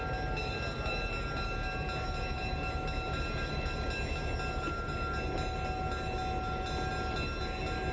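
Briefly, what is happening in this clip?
Alco HH900 switcher's turbocharged diesel engine running steadily, a deep rumble with a steady high whine over it.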